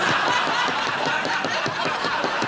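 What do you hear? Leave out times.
Studio audience laughing, a dense, steady laugh.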